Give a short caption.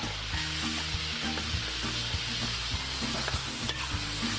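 Pork belly pieces deep-frying in hot oil in a wok, giving a steady sizzle, with tongs stirring and clicking against the pan now and then.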